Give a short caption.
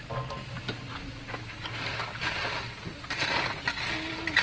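Crispy fried chicken skin and intestines being turned with a metal spatula in a wire draining basket: scattered light clicks and scrapes of metal on mesh and crisp pieces, over a steady low hum.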